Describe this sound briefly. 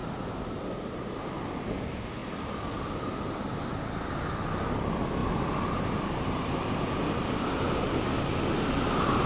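Heavy wind rushing over the microphone of a camera held out from a paramotor in flight, with the paramotor's engine and propeller running faintly underneath as a steady tone.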